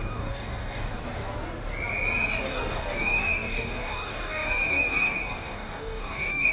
Rong Mueang Rd, Khwaeng Rong Muang, Khet Pathum Wan, Krung Thep Maha Nakhon, Thailand - Taxistand am Huang Lampong-Bahnhof in Bangkok
The atmosphere of traffic, people and the whistling of the taxi warden in the nicely reverberating front hall of the Huang Lampong train station in Bangkok, while waiting for the early morning train to Surathani to leave, my and my 2 sons with coffee, hot chocolate and pastry.
5 August 2017, 06:45